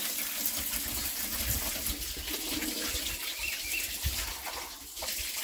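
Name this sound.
running water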